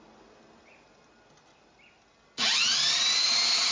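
An 1800 rpm electric drill is switched on about two and a half seconds in. Its whine rises quickly to a steady high pitch as it spins a car alternator's shaft, with the alternator not yet excited.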